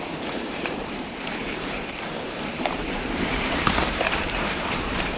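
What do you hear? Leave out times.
Mountain bike on studded Schwalbe Ice Spike tires rolling along a packed snow trail, with steady wind noise on the microphone.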